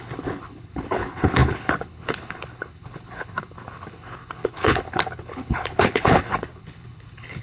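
Plastic toy packaging crinkling and tearing in irregular bursts as a doll is pulled out of its wrapping, loudest about four and a half and five and a half seconds in.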